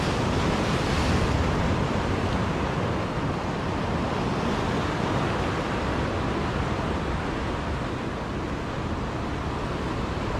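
Sea surf washing in and breaking against concrete tetrapod blocks: a steady rush of water.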